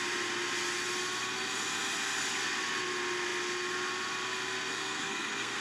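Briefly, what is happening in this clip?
Vacuum cleaner running steadily: a constant motor whine whose pitch wavers slightly, over a steady hiss of rushing air.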